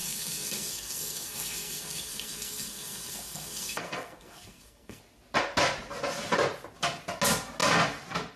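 Water running from a kitchen tap into a sink, shut off about three and a half seconds in. This is followed by a quick run of sharp clattering knocks as kitchenware is handled and set down.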